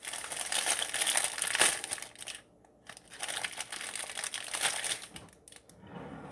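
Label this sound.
plastic bag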